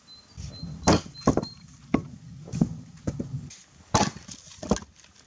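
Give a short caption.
Helko Werk Tasmanian axe striking and splitting firewood rounds: a long series of sharp separate wooden cracks, some in quick clusters as split pieces knock together. Faint small bird chirps in the background.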